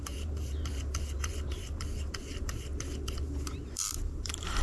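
Spinning reel ticking rapidly and evenly, about five ticks a second, during the fight with a hooked pike, its spin-direction (anti-reverse) lever bumped into neutral. A short sharp rush of noise comes about four seconds in, and a thump near the end.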